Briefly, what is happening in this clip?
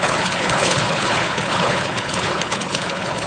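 Heavy rain falling on a car's windshield and roof, heard from inside the car: a dense hiss of drops with scattered sharper hits and a steady low hum underneath.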